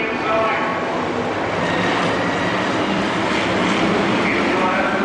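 Several hobby stock race cars' V8 engines running hard together around a dirt oval, their pitch rising and falling as they lift and accelerate through the turns.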